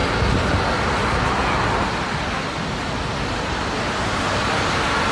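Wind buffeting a phone microphone over a steady background rumble of vehicles, with a couple of small bumps about half a second in.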